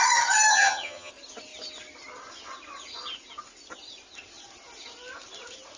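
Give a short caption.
Free-range village chickens calling and clucking in a series of separate calls.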